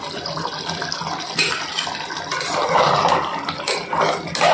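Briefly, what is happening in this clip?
A metal spoon stirring thick, wet mutton-and-tomato gravy in an aluminium pressure cooker: irregular squelching swishes, with a few sharp clinks of the spoon against the pot.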